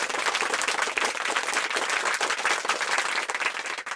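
Applause: many hands clapping in a dense, even patter that cuts off abruptly near the end.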